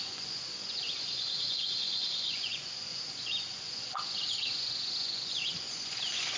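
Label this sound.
water drops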